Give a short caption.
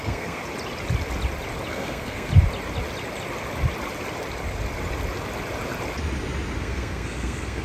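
Floodwater from a swollen creek running over and beside a road.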